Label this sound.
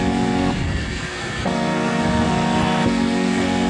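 train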